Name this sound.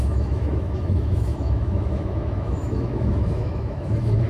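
tram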